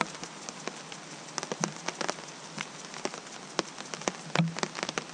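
Steady rain falling, with heavier drops tapping irregularly on the tarp shelter overhead.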